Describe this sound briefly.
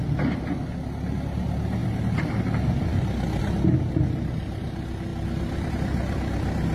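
Diesel engine of a Terex TLB 740S backhoe loader running steadily while the machine works, with a few knocks and clanks.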